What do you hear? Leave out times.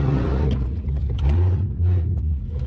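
Off-road vehicle engine revving hard.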